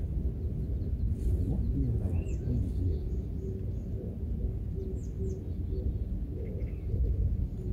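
Small birds chirping faintly in short, scattered calls over a low steady rumble.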